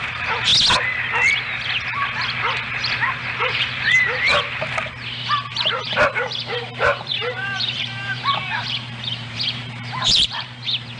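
Ospreys on the nest calling over and over: short whistled chirps that rise and fall, coming several in quick succession at times. A steady low hum runs under them, with a few sharp knocks, the loudest near the end.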